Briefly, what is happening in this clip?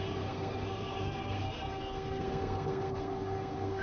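CNC curve-cutting band saw running, a steady machine hum with several whining tones as its carriage feeds a clamped stack of wood toward the blade.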